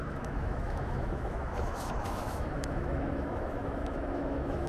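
Outdoor background noise: a low wind rumble on the microphone with a vehicle engine running nearby, and a few brief rustles about one and a half to two and a half seconds in.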